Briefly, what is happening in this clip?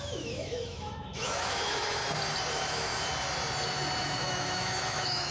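Planet Power EID-700 RV 700 W 13 mm electric drill boring through a thick iron bar cooled with water: the motor whines steadily under load.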